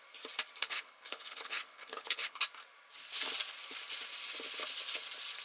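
A kitchen knife cutting a raw peeled potato on a wooden cutting board, a string of short clicks and knocks as the blade goes through and taps the board. About two and a half seconds in, a thin plastic bag crinkles steadily as the potato wedges are packed into it.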